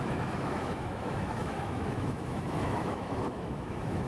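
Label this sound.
freight train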